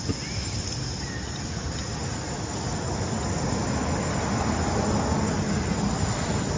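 Steady high-pitched insect drone, with a low rumble that swells in the second half.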